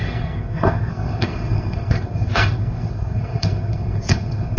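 Scattered small sharp clicks and taps of stamping supplies being handled on a craft table: a clear acrylic stamp block and a plastic ink pad. The two loudest clicks come about one and two and a half seconds in.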